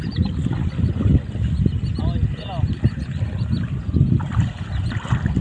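Water sloshing and swirling around the legs of men wading through shallow water while they drag a fine-mesh seine net, with a rough low rumble of wind on the microphone and a few short calls from the men.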